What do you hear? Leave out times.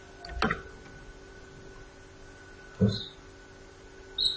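A few isolated computer mouse and keyboard clicks over a faint steady hum.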